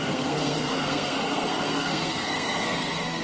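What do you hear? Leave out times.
Thameslink Class 700 Desiro City electric multiple unit running past the platform: a steady electric whine of several tones over wheel-on-rail rumble.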